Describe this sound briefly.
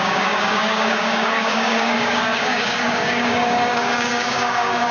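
Two dragsters racing side by side down the drag strip at full throttle. It is a loud, steady engine note that holds its pitch through the run.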